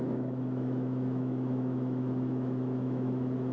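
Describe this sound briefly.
Cabin drone of a King Air B200's twin PT6 turboprop engines and propellers in flight on approach.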